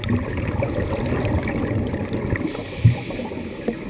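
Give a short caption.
Scuba diver's exhaled bubbles gurgling past an underwater camera housing in three long bursts.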